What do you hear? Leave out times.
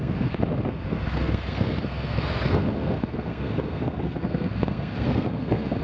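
Caterpillar 3306 inline-six turbo diesel of a 1994 Ford LTS9000 dump truck running steadily, a loud, even engine noise.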